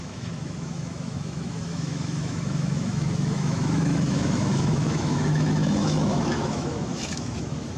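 A motor vehicle's engine running with a steady low hum, growing louder through the middle and easing off near the end, as if passing close by.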